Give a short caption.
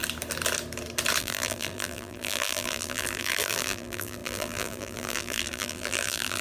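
A Donruss Optic football card pack's wrapper is torn open and crinkled as the cards are pulled out.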